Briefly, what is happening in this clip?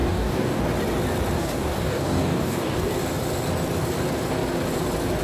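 BART train pulling out of an underground station.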